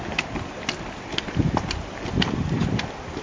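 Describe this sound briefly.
Wind buffeting the microphone in low gusts.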